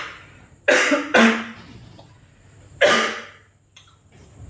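A man coughing hard four times: three coughs in quick succession, then a longer gap before the fourth.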